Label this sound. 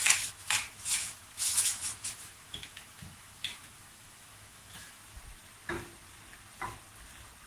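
seasoning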